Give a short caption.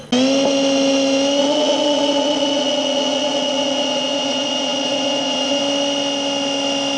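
Hand-held electric drill running steadily with a motor whine as it bores a 2 mm hole through a small piece cut from a mains-plug pin.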